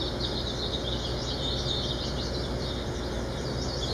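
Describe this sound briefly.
Many birds chirping and twittering in a dense, continuous chorus, with a few short falling whistles, over a low steady hum.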